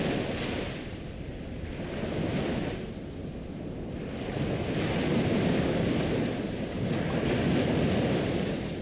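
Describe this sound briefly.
Ocean surf: waves breaking and washing in.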